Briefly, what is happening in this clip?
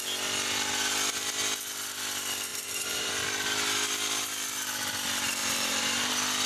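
Backpack brush cutter fitted as a wheat reaper.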